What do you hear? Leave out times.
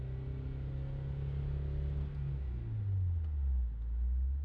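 Honda Civic Si's K20 four-cylinder engine heard from inside the cabin as the car accelerates through the gears.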